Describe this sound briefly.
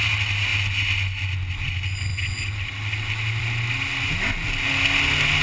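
Honda Civic engine pulling hard around a race track, with a steady rush of wind and road noise.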